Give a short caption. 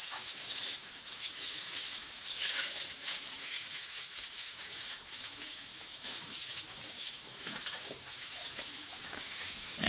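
Pigs in a pen grunting and shuffling on wet concrete, over a steady high-pitched hiss.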